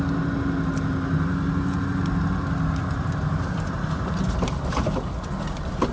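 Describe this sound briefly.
A four-wheel drive vehicle driving along a rough dirt track, heard from inside the cab: a steady low engine and road rumble.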